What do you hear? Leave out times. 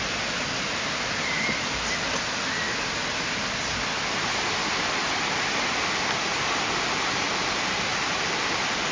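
Steady rushing outdoor ambience like running water, with a few faint short bird chirps now and then.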